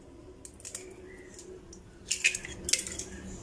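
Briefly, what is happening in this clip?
Eggshell being tapped and cracked with a metal spoon.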